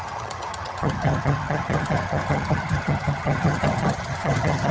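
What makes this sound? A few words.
knocking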